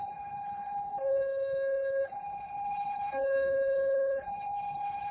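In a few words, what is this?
level crossing siren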